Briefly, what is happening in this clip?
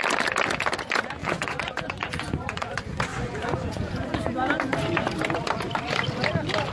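Outdoor crowd voices.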